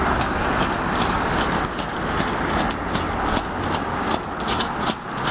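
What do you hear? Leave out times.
Hooves of a draft-cross horse trotting through wet mud and slush: a quick, uneven run of squelching, splashing hoof strikes over a steady rushing noise.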